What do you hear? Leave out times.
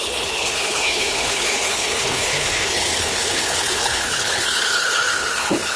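Electric power saw cutting a long timber plank.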